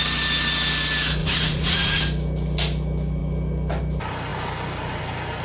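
A loud hiss lasting about a second, then a shorter one, like a spray or a blast of air, over a low steady hum that stops about four seconds in.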